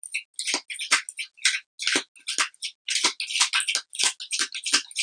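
A deck of tarot cards being shuffled by hand: a quick, irregular run of soft card snaps and slides, about four a second.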